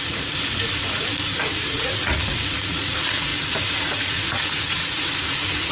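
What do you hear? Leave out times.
Minced meat sizzling in a non-stick wok.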